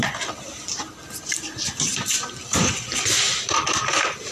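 Scattered short clicks, knocks and rustling from handling a CRT TV's circuit board and its mains lead on a bench, with a quick cluster of clicks near the end.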